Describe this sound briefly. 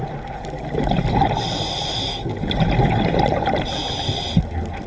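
Scuba diver breathing through a regulator underwater.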